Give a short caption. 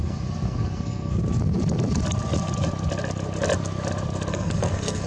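Cannon Digi-Troll 10 electric downrigger lowering its weight.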